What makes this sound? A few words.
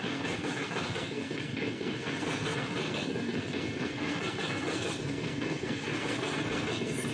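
train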